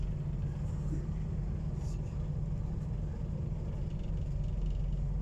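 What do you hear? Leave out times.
Scania OmniCity city bus's engine running as the bus moves slowly in traffic: a steady low drone heard from inside the passenger cabin.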